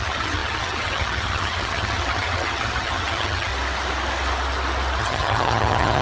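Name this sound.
stream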